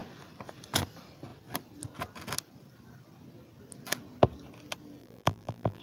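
Irregular small clicks and taps, about a dozen of them spread unevenly over several seconds, over a faint background.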